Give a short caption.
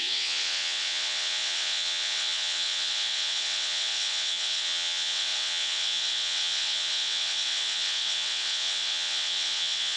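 Hammer striking a pin punch to drive the pin out of a steel roller chain link: bursts of quick metallic blows with short pauses.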